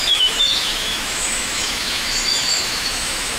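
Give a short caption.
Small birds chirping and trilling over a quiet background hiss.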